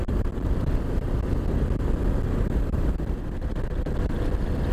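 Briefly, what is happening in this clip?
Kawasaki KLR 650 single-cylinder dual-sport motorcycle on the move: engine running under a steady low rumble of wind and road noise.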